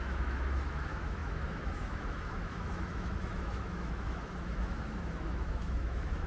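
City street traffic: a steady low rumble of passing vehicles, with the hum of an engine faintly audible in the middle.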